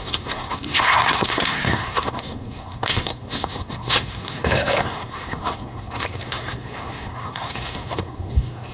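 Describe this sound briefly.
Plastic folder being handled: irregular rustling, scraping and crinkling of its plastic, with a few sharp clicks.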